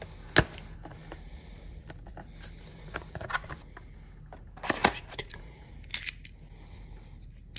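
A small cardboard retail box being opened and handled: scattered sharp clicks and taps with light rustling of the card and packaging, including a click about half a second in and a quick cluster of clicks about four and a half seconds in.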